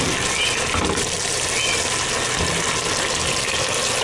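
Diced carrots and celery sizzling in a pot while wine reduces, with a spatula scraping across the bottom just after the start, again about a second in, and once more near the end.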